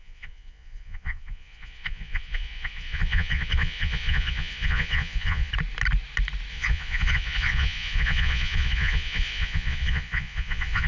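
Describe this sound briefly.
Alpine skis running fast over groomed snow: a continuous scraping hiss of the edges and bases, with wind buffeting the mounted camera's microphone.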